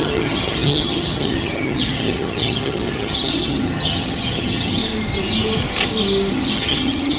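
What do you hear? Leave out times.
Small garden birds chirping and singing, many short high calls overlapping, heard faintly. Under them runs a low line of held notes stepping up and down in pitch.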